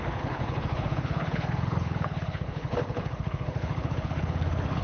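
Motorcycle engine running at a steady cruising speed, its low exhaust pulses rapid and even, with a rush of wind and road noise on the microphone.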